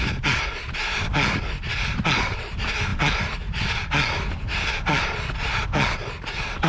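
A runner's footsteps striking the path at a steady pace, about two a second, with hard breathing between them, over a steady low rumble.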